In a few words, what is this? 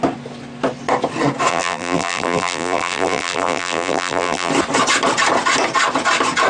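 power saw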